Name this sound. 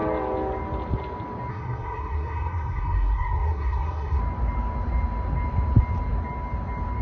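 train horn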